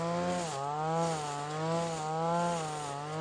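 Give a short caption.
Husqvarna 226R brushcutter's two-stroke engine running at high speed while cutting dry grass.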